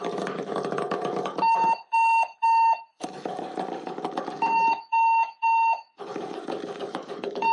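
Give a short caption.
Sonic Bomb alarm clock going off in buzz-and-vibrate mode, very loud.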